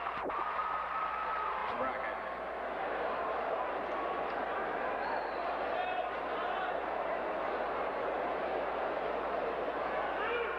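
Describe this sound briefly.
Crowd chatter in a large arena: many voices talking at once in a steady murmur.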